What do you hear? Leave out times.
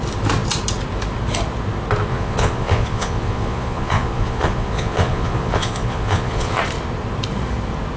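Screws being taken out of a Toshiba Satellite Pro R50-B laptop's plastic base with a small screwdriver: irregular light clicks and ticks of the tool in the screw heads and of small screws being handled.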